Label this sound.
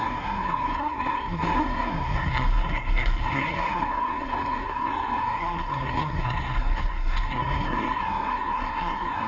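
UTV engine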